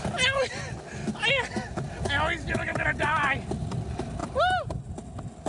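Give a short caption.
Skateboard wheels rumbling over pavement on a fast ride.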